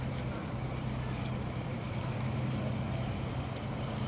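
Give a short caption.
A boat engine drones steadily and loudly.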